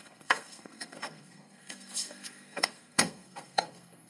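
Irregular clicks and knocks of metal suspension parts and tools being handled while a car's front lower control arm is fitted. The loudest knocks come about half a second in and just after three seconds.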